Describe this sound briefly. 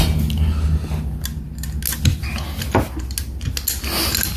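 Metal clinks and clacks of an AK-47 rifle and its parts being handled and set down.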